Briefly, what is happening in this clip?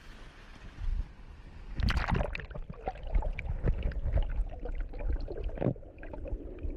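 Shallow surf water washing around the angler's hands.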